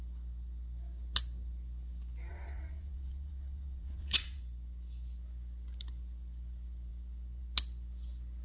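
Vero Engineering Synapse Gen 2 folding knife being flipped open on its bearings and closed: four sharp metallic clicks of the blade snapping into lock and leaving its detent, spread out with the last two about a second apart, and a fainter click between.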